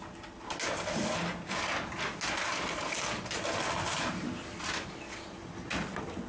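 Sheets of paper rustling and being crumpled in a run of noisy scrunches lasting a few seconds, followed by a few light clicks.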